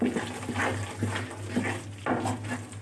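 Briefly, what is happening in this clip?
Wooden spatula stirring and scraping a thick paste of ghee-roasted gram flour and semolina around a steel kadai, with a few sharp knocks against the pan.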